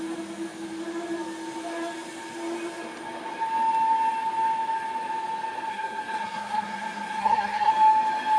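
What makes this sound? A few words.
train wheels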